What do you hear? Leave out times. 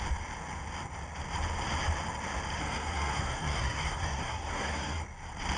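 Wind rushing over a body-worn camera's microphone while skiing downhill, with skis sliding and carving on packed snow.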